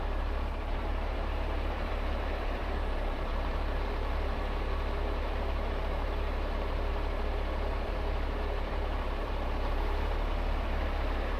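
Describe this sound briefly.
Heavy rotator tow truck's diesel engine running steadily, powering the crane's hydraulics as the boom lifts a small utility truck.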